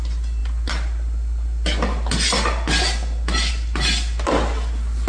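Kitchen knife on a thin, flexible plastic cutting board: a couple of single chops, then a run of scraping strokes as the blade sweeps cut green onions off the board into a plastic container. Two sharp knocks near the end are the loudest sounds.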